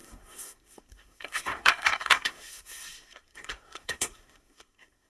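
Sheet of heavyweight tracing paper being handled and folded: crisp crackling rustles with a few sharp clicks, loudest about one and a half seconds in.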